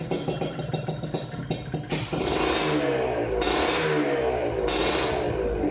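Modenas Dinamik 120's two-stroke single breathing through an RRM (Rudi Racing Muffler) aftermarket exhaust: idling with a rapid, even pulse, then revved up sharply about two seconds in and held high with the throttle surging about four times.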